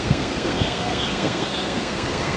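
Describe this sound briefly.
Birds chirping in many short, repeated high calls over a steady rushing noise.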